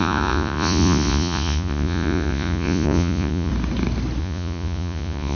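A domestic cat purring softly, a fine rapid pulsing that is strongest in the first couple of seconds. There is one brief, slightly louder sound about three seconds in.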